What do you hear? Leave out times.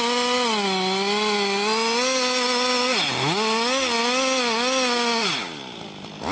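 Chainsaw running at high revs while cutting into a large tree trunk. The engine pitch sags and recovers again and again as the chain bites into the wood.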